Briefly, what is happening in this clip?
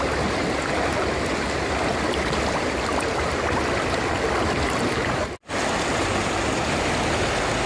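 Stream water flowing steadily.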